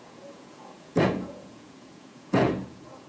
hit table
Hitting table with fist, moderate noise
moderate, ambient, noise, wooden, hitting-table